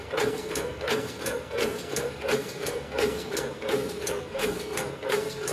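Paper fries carton forming machine running, a rhythmic mechanical clack about three times a second over a steady hum.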